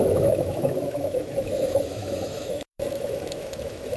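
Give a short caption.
Scuba breathing heard underwater.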